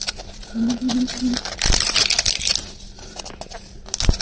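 Plastic sealing strip being peeled and torn off a plastic surprise-toy capsule ball, with crinkling. Two louder tearing bursts come about two seconds in and again near the end.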